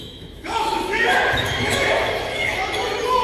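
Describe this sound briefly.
Basketball dribbled on a hardwood gym court, with voices from players and onlookers echoing in the hall.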